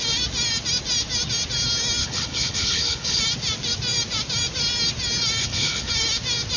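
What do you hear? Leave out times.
Honey bee buzzing faintly, its wavering buzz broken by rapid crackling, as it struggles frantically while caught in a spider's web and under attack by the spider.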